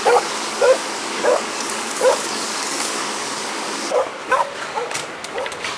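A dog giving a series of short yipping barks, one every half second to a second, over the steady rush of a kitchen tap running. The water noise stops about four seconds in while the barks go on.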